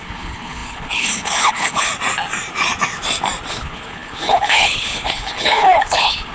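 A baby giggling and babbling in short bursts, with rustling and small knocks before the laughter starts about four seconds in.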